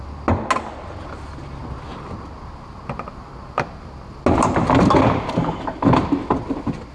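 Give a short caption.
Scattered clicks and knocks of hands working loose a car's plastic rear trim and fasteners.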